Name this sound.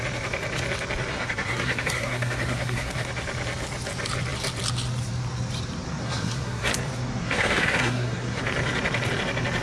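RC crawler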